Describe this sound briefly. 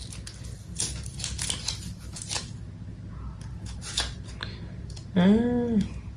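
Utility knife blade cutting and scraping through tape and thin cardboard on a small photocard mailer: a run of faint scratches and clicks.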